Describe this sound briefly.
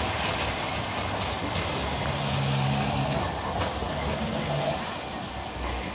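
A coupled pair of Bombardier M5000 trams running past on street-embedded track.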